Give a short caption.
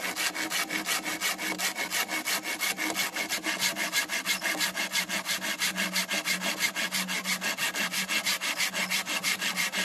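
Saw cutting through bamboo, a steady run of rapid back-and-forth strokes that goes on without a break.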